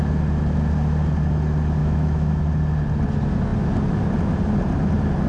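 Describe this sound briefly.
Can-Am Outlander ATV engine running steadily while riding.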